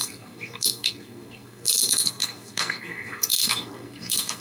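White-out being rubbed onto planner paper in a series of short scratchy strokes, about seven, with brief pauses between them.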